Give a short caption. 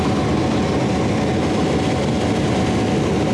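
Gleaner S68 combine harvesting and unloading corn on the go, heard from inside its cab: a loud, steady machinery drone with a thin steady whine.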